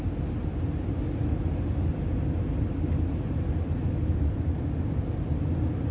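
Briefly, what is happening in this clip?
Steady low rumble of tyre and engine noise, heard from inside a car cruising through a road tunnel.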